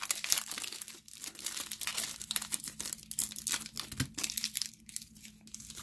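Foil trading-card pack wrapper crinkling and tearing as it is peeled open by hand, in many short crackles. The wrapper is a tough one to get into.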